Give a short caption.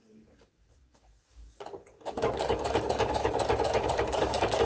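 A few clicks and knocks of the sewing machine being handled.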